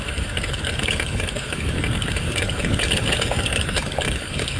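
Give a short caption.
Mountain bike descending a rocky dirt trail.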